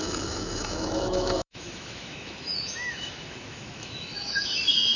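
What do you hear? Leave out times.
Birds chirping over a steady outdoor background hiss.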